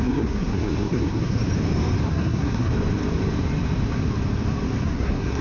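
Motorcycle engines running at low revs among a crowd of bikes, a steady low rumble.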